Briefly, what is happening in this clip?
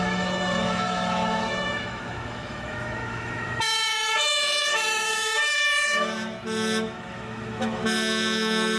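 A column of fire engines driving past with sirens and horns sounding.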